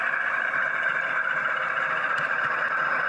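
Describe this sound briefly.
Model Class 52 diesel-hydraulic locomotive's DCC sound decoder playing a steady diesel engine sound through its small onboard speaker as the model runs slowly.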